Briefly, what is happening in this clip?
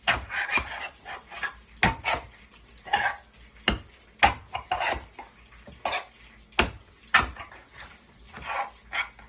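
Kitchen knife stabbing and prying at a steel tin can to force it open without a can opener.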